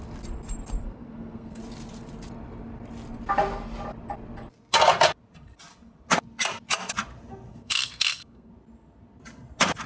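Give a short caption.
Cooking and grill handling sounds: a string of separate clicks, knocks and rattles.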